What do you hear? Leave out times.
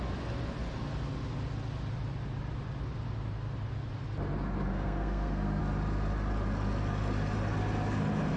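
Military amphibious assault vehicle's diesel engine running with a steady low drone.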